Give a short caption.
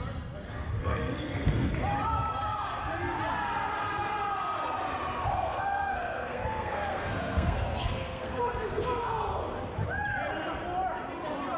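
Dodgeballs bouncing and thudding on a hardwood gym floor during play, with players' voices calling out across the court, all echoing in a large gym hall.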